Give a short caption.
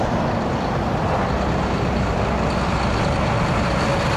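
Turbofan engines of a twin rear-engine business jet on landing approach, passing overhead. The engine whine grows louder.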